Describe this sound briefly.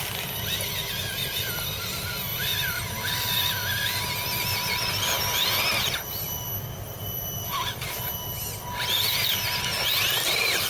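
Electric radio-controlled scale trucks running off-road, their motors and gearboxes whining and the pitch rising and falling with the throttle. In the first part tyres are heard rolling over gravel.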